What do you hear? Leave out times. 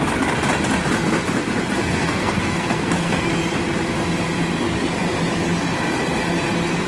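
CSX freight train of open-top hopper cars rolling past at close range: steady rumble of steel wheels on rail, with a dense clatter of clicks as the wheels pass over the rail joints.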